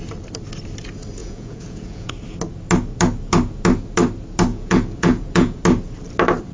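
Small hammer tapping a pin punch in a run of light, evenly spaced strikes, about three a second, starting about two and a half seconds in, driving the metal hinge pin out of a plastic toy robot's shoulder joint.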